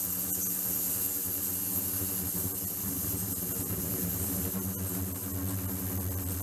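Ultrasonic cleaning tank running: a steady, even hum with a thin, high whine above it, while the water in the tank is agitated.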